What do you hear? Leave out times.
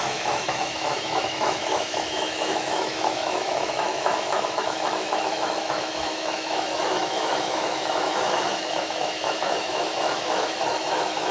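Electric hand mixer running steadily, its beaters whipping egg yolks and sugar in a glass bowl and rattling against the glass.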